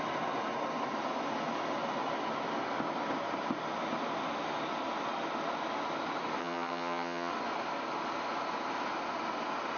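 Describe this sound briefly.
Small turbocharger-based jet engine running: a steady loud rush of exhaust and air with a faint whine.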